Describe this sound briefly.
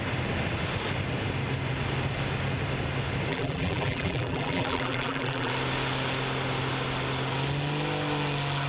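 Pitts Special aerobatic biplane's engine and propeller running steadily, a continuous drone mixed with wind rush on an onboard camera.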